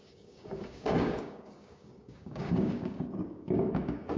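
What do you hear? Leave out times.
Front inner wheel-arch liner of a Tesla Model 3 being flexed and pulled out of the wheel arch: a string of plastic scrapes and knocks.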